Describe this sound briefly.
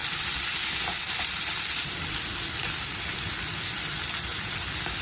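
Food sizzling as it fries in a pan, stirred now and then with a utensil that clicks and knocks against the pan.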